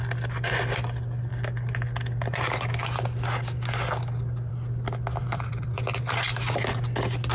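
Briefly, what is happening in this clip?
Small scissors cutting through a thin clear plastic divider sheet: runs of short, crisp snips and crackles with pauses between them, over a steady low hum.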